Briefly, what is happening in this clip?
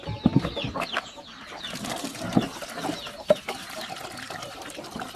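Chickens clucking and cheeping in many short high chirps, with occasional knocks of a plastic scoop in a metal pot.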